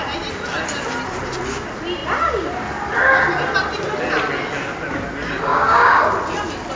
Different perspectives: II D - Torre D'arese, Italy - life in the village - II - perspective D
Kids playing in a nearby house, some other kids arriving, some boys in the park area. In the background sounds from animals (perspective II A) and, more distant, a football training (perspective II C)
Torre D'arese Province of Pavia, Italy